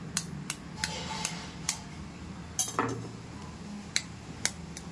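A knife blade tapping a quail eggshell to crack it: a series of sharp clicks, several in quick pairs, with a low steady hum underneath.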